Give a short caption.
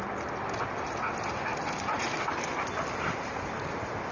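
A dog making a few short vocal sounds while carrying a ball in its mouth.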